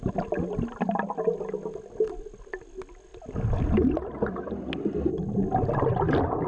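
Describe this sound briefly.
Scuba diver's exhaled bubbles gurgling past an underwater camera housing.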